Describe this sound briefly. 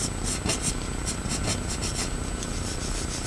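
Pencil scratching on paper in many short, quick sketching strokes. A faint steady high-pitched whine runs underneath.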